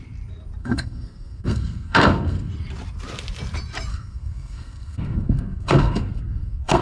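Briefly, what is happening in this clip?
Old weathered wooden boards being wrenched and pried off a manger frame with a pry bar: irregular knocks and sharp cracks of wood.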